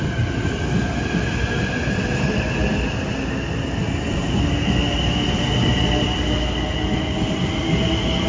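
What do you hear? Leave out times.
LIRR M9 electric multiple-unit train accelerating out of the station, its traction motors whining in several tones that climb slowly in pitch over the rumble of steel wheels on rail.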